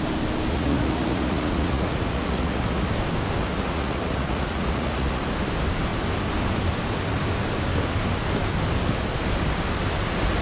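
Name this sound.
waterfall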